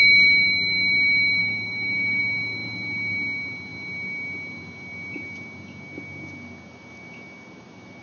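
A struck metal prayer bell rings out as the chanting ends, its tone dying slowly away over about eight seconds with a slow, wavering pulse. Two faint ticks come near the end.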